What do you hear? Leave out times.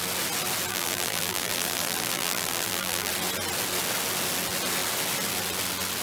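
Heavy wind rush buffeting the microphone over the steady drone of a small ground-effect wing craft's engine, holding a constant pitch as it cruises at speed over the water.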